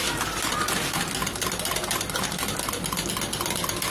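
Small wire whisk beating thick curd in a ceramic bowl, its wires clicking rapidly and unevenly against the bowl as the curd is whipped smooth.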